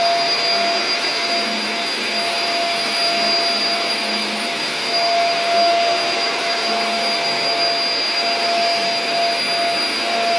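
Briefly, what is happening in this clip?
Upright vacuum cleaner running steadily as it is pushed back and forth over a rug: a constant rushing of air with a steady motor whine.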